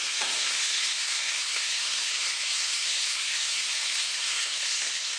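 Marinated monkfish fillets sizzling on a very hot grill pan: a steady hiss.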